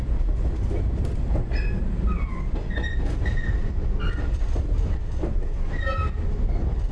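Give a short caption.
115-series electric train running along the line, heard from the driver's cab: a steady, loud rumble of motors and wheels on rail.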